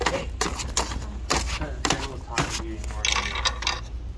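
Paper being loaded into an office copier's document feeder: a string of sharp clicks and taps of paper and plastic parts, with a short rustle of sheets sliding about three seconds in.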